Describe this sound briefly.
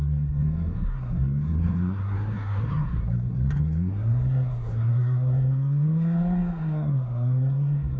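Subaru BRZ's flat-four engine through an Invidia N1 cat-back exhaust, heard from inside the cabin, with the revs rising and falling several times as the throttle is worked.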